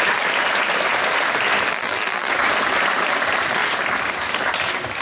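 Audience applauding, a dense steady clapping that eases off a little near the end.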